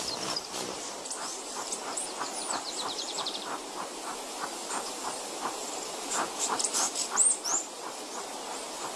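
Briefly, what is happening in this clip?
Natural ambience of birds and insects: short, high chirps come and go.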